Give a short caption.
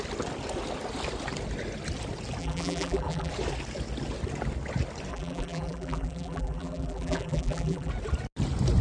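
Wind buffeting the microphone over lapping lake water: a steady, gusty rushing noise with a low rumble.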